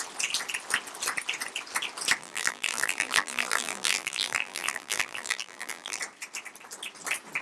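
Applause from a seated audience of a few dozen: many hands clapping, thinning out toward the end.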